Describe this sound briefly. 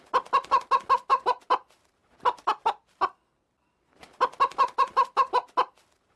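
Domestic chickens clucking in quick runs of short clucks, broken by pauses.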